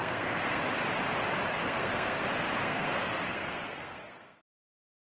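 A swollen, muddy river rushing over rocks in a steady torrent. It fades out about three and a half seconds in and then goes silent.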